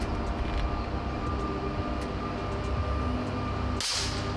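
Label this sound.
air rifle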